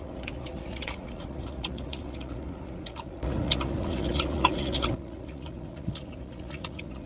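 A man biting and chewing crunchy food close to the microphone, a run of crisp crunches and wet mouth clicks that grows louder for a couple of seconds about halfway through. A steady low hum runs underneath.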